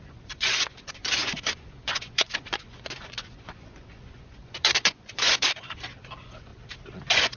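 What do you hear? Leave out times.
Duct tape being pulled off the roll in a run of short, loud rips, some coming in quick pairs, with quiet gaps between them.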